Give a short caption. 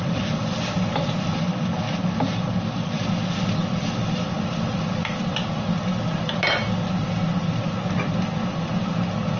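Noodles sizzling as they fry in a wok over a steady low hum.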